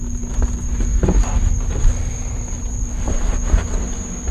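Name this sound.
insects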